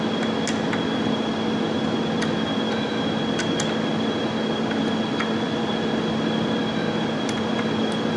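Steady fan-like hum with a few faint, scattered clicks as a screwdriver snugs screws into the plastic shifter assembly; a sharper click comes near the end.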